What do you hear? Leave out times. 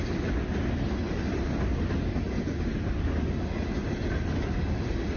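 Freight train cars rolling past, a steady loud rumble of steel wheels on the rails.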